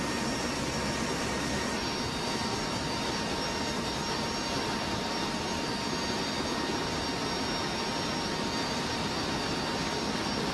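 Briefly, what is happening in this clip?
Steady drone of the HC-130 tanker's turboprop engines and slipstream, heard from inside the aircraft.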